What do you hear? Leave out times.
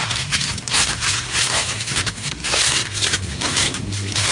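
Footsteps rustling and crunching through a thick layer of dry fallen leaves, an irregular crackle of many steps.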